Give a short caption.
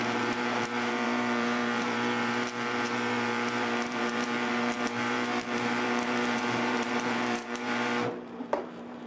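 Arc welding with a nickel rod on an engine piston.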